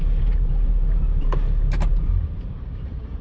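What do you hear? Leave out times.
Heavy trailer truck's diesel engine running hard.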